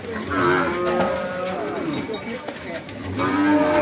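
Cattle mooing twice: one long call about half a second in and a second, louder call near the end, each rising and falling in pitch.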